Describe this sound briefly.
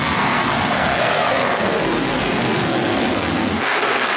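Missile launch: the rocket motor's exhaust makes a loud, steady rushing noise.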